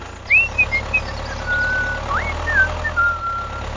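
A steady low engine drone, with high whistled notes over it that swoop up and then hold or step down, in two phrases about two seconds apart.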